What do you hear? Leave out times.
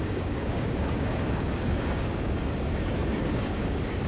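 Freight cars of a passing CSX mixed freight train rolling by at close range.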